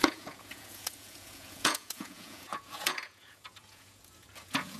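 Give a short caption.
A long-handled metal spatula stirring meat curry in a large aluminium cooking pot.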